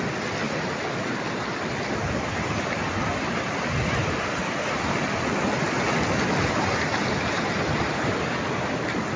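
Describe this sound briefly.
Breaking surf washing over a rocky shore shelf.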